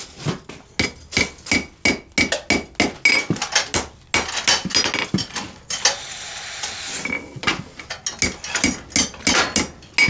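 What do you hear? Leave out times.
Hand-hammer blows on red-hot steel on an anvil, driving a handled hot-cut chisel, with the anvil ringing on each strike.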